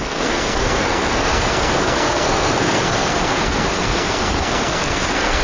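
Surf washing over shore rocks, a steady rush of moving water with no breaks.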